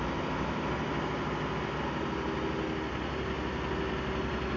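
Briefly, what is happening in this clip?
Diesel engines of a Shantui bulldozer and a bogged dump truck running steadily while the bulldozer pushes the stuck truck from behind.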